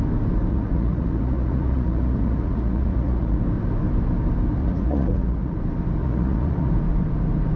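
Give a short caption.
Steady low rumble of a car being driven, engine and tyre noise, with four brief thumps spread through it.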